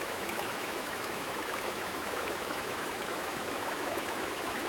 中路坑溪, 桃米里, Taiwan - Stream
small Stream
Zoom H2n MS+XY